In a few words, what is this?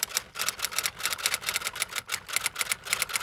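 typewriter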